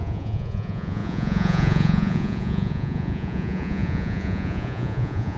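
Steady road-traffic rumble, with a vehicle passing about a second in, louder for a moment before fading back.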